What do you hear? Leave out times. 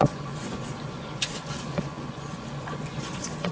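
Small clicks and taps of hand skewering, as pork chunks and onion pieces are pushed onto wooden skewers over a cutting board and a metal bowl.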